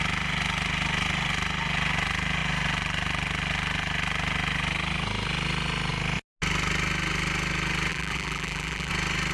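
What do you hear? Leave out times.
Yağmur YET-510 walk-behind rotary tiller's small engine running steadily under load as its tines churn through soil.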